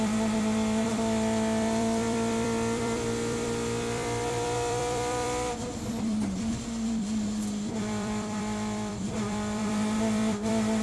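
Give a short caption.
Subaru BRZ SP3 race car's short-stroke 2-litre flat-four boxer with individual throttles and a 4-1 exhaust, heard from inside the cockpit, accelerating hard through its sequential gearbox. The engine pitch climbs and drops sharply at each upshift.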